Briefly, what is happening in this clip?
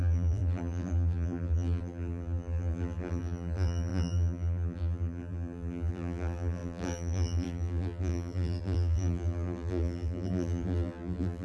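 Passenger train running at speed, heard from inside the carriage: a steady low rumble of wheels on rail with scattered knocks, and a faint high wheel squeal that wavers and comes and goes.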